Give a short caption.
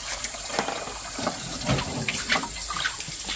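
Water running and splashing into plastic basins while fish are washed.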